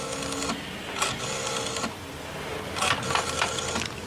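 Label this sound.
machine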